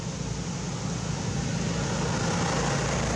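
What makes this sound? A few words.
traffic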